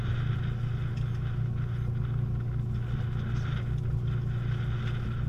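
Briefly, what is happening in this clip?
A sailing yacht's inboard engine running steadily as it manoeuvres into a berth.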